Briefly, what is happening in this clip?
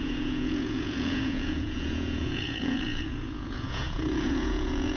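Motocross bike engine running hard under race throttle, heard close-up from the bike's onboard camera, its pitch rising and falling as the throttle opens and closes.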